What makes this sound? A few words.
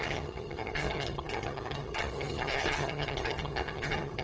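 pipe clamp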